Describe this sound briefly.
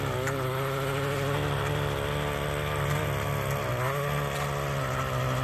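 Echo two-stroke string trimmer on a guide wheel, running at cutting speed while edging grass along a concrete path. Its engine note wavers with the throttle.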